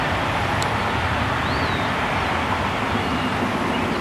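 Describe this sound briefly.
Jet airliner engine noise.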